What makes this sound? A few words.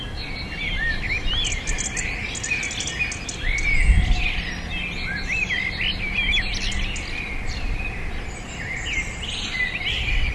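birds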